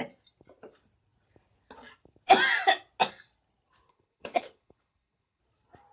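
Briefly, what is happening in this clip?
A woman coughing and sneezing in short fits into a tissue, set off by smoke from chillies burnt in hot oil.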